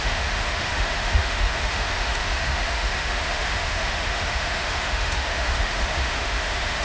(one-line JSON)
{"title": "Heaton Park, Newcastle upon Tyne, UK - Beech Trees in Heaton Park", "date": "2019-10-13 15:35:00", "description": "Walking Festival of Sound\n13 October 2019\nHollow Beech tree. Rain", "latitude": "54.98", "longitude": "-1.59", "altitude": "31", "timezone": "Europe/London"}